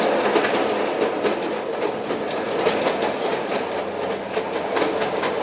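Bassett-Lowke 'Enterprise' O gauge live-steam locomotive running under steam on a test stand, a steady hiss of steam and burner broken by fast, irregular clicking.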